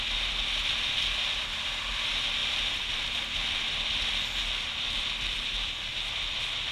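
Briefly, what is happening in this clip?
Steady wind and road noise from a motorcycle riding along a wet road, with tyre hiss off the wet tarmac and the engine faintly underneath.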